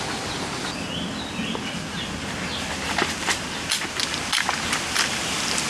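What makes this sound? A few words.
outdoor ambience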